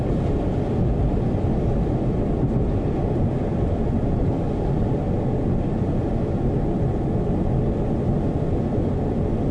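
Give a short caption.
Class 171 Turbostar diesel multiple unit running at speed, heard from the driver's cab as a steady loud rumble of engine and wheels on rail.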